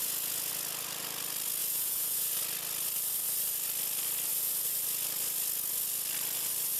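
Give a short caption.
Troy-Bilt 2200 psi pressure washer with an oscillating tip spraying water onto concrete: a steady high hiss of the spray over the faint drone of the washer's engine.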